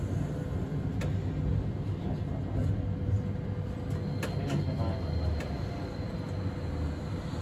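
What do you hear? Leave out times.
Hakodate City tram running, heard from inside the car: a steady low rumble with scattered sharp clicks.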